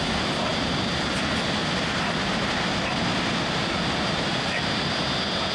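Steady rushing outdoor noise with a faint high whine above it and no distinct events.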